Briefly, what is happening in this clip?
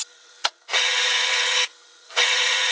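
Metal lathe spinning a workpiece while drilling and turning it: a loud, steady, high-pitched machine noise with a constant whine under it. It cuts off abruptly a few times.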